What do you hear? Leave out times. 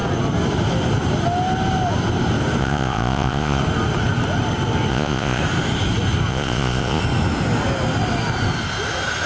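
Jet dragster turbine engines running loud at the starting line: a high whine over a heavy rush. The whine slides in pitch.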